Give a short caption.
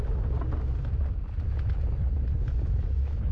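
Mountain bike riding downhill with wind rumbling on the microphone, the tyres running over the trail, and frequent sharp knocks and rattles from the bike.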